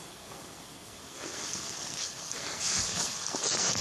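Rustling and scraping close to the microphone with a few small clicks, starting about one and a half seconds in and growing louder: handling and movement right beside the camera as a hand reaches toward it.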